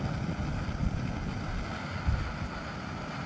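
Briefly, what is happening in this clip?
Backpacking gas canister stove burning under a small pot.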